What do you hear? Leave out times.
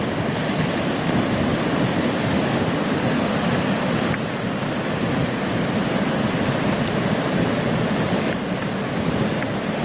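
River in full flood rushing past, a loud, steady noise of turbulent floodwater.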